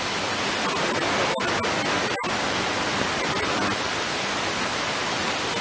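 Steady hiss of static from an airband radio receiver between transmissions, with two momentary dropouts about one and a half seconds in.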